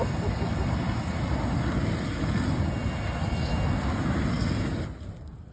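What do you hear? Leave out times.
Flamethrower firing.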